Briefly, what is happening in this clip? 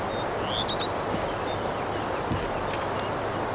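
Steady outdoor ambience: an even, low rushing noise.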